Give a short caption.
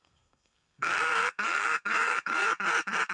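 A mallard duck call blown in three runs of loud, rapid hen quacks, a dozen or so notes per run.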